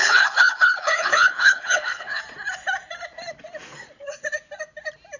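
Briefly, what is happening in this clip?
A woman laughing hard in high-pitched, choppy bursts, heard through a laptop's speaker over a video call.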